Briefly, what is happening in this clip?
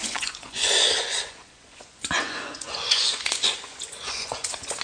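Close-up wet chewing, lip smacks and slurping while eating mutton nalli, with many short sharp mouth clicks.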